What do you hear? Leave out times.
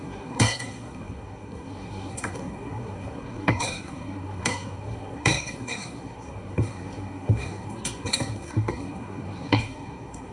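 Metal spoon and fork clinking and scraping on ceramic plates, in scattered clicks and short clusters, over a steady low hum.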